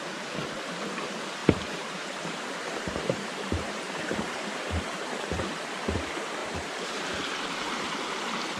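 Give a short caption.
Steady rush of flowing water near the dam.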